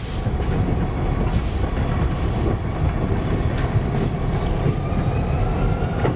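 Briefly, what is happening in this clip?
EMD SD40-2 and SD50 diesel freight locomotives and freight cars rolling past close by: a heavy diesel rumble with wheels clicking over the rail joints.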